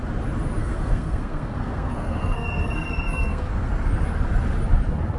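Steady rumble of city street traffic, with a thin high whine that starts about one and a half seconds in and lasts about a second and a half.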